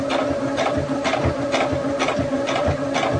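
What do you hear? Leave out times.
Domestic sewing machine running steadily, stitching around a circle through layered cotton and fleece.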